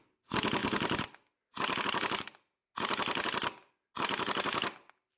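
Ingersoll Rand 2235TiMAX half-inch air impact wrench, in reverse with its power turned up all the way, hammering in short trigger bursts of under a second, about one a second, each a rapid rattle of blows. It is still on a standard quick-disconnect air fitting that starves it of air, which leaves it anemic and weak-hitting.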